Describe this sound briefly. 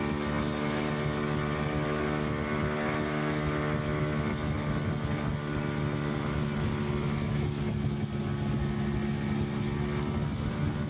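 Fiberglass speedboat's engine running steadily at speed, heard from on board as a loud, even drone.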